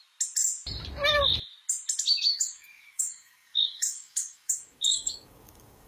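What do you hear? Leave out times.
Small birds chirping: a quick run of short, high chirps.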